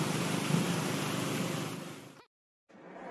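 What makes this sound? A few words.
reversing alarm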